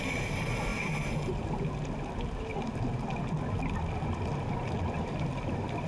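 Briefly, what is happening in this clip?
A scuba diver breathing through a regulator underwater.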